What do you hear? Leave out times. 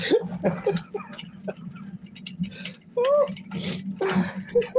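Handling noise: clicks, taps and rustling as a handheld phone is moved about and tarot cards are handled.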